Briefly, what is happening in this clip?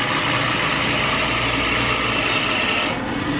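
Drill press motor running steadily while a Forstner bit bores into a wooden mallet-head block. A rough, scraping cutting noise fades and comes back several times as the bit is eased up and fed down again to clear the shavings.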